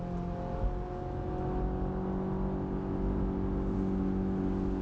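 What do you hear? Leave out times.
Honda S2000's 2.2-litre four-cylinder engine running hard on a twisty road, its note holding steady for stretches and dropping or rising several times as the revs change with gear changes and throttle. Steady wind and road rush underneath, open-top.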